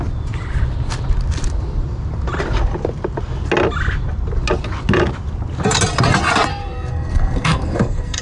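Household items handled and set down on a table: scattered knocks and clatters, densest about five and a half seconds in. Then a stainless steel pan is picked up and clinks, leaving a lingering metallic ring.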